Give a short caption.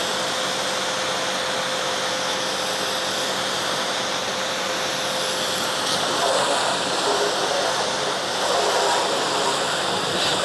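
Shakti S3 electric pressure washer running, its high-pressure water jet spraying with a steady hiss.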